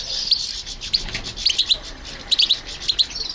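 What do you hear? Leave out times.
European goldfinch singing.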